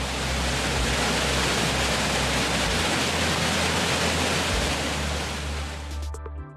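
Waterfall cascading over rock ledges: a steady, loud rushing that swells in at the start and fades out about a second before the end.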